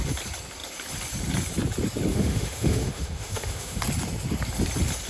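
Footsteps of someone walking along a paved road: an irregular run of dull steps.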